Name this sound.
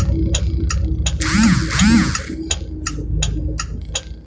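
turn signal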